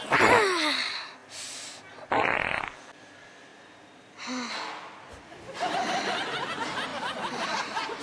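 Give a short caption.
Laughter-like comic vocal sounds with no words.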